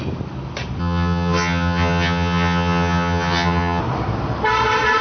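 Vehicle horn from passing road traffic: a short toot about one and a half seconds in, then a longer steady toot near the end, over a low rumble of traffic.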